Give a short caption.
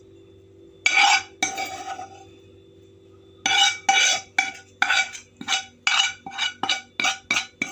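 Steel spoon scraping vegetables out of a frying pan and onto a steel plate, with ringing metal clinks.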